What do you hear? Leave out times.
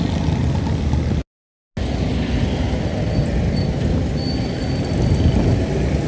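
Loud, low outdoor rumble of road traffic. It comes in two stretches cut sharply by edits.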